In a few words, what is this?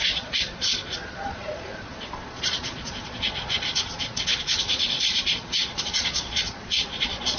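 pen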